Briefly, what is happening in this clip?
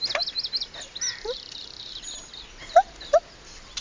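Birdsong.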